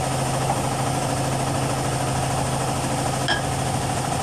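A steady low hum, with a single sharp clink about three and a half seconds in.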